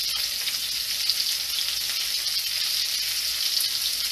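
Two ribeye steaks searing in melted salted butter in a hot cast iron skillet: a steady sizzle with fine crackles.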